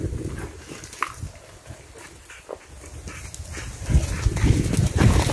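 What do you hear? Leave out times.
Cattle and a working dog moving about a dirt yard: shuffling hooves and paws with low rumbling on the microphone.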